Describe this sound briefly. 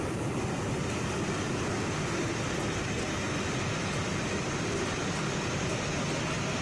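Passenger coaches rolling past on a sharp curve: steady wheel-on-rail noise with wheels squealing.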